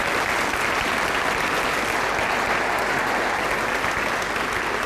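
Audience applause: a large seated crowd clapping steadily, easing off slightly near the end.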